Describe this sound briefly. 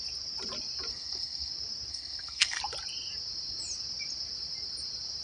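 Several short splashes and sloshes of water as a hooked tilapia thrashes at the surface and is lifted out on a fishing line. Under them runs a steady high-pitched drone of insects.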